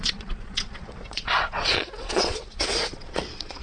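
Close-miked sticky eating sounds of a braised pork hock being pulled apart by hand and chewed: scattered wet clicks, then louder wet tearing noises from about one and a half seconds in until about three seconds.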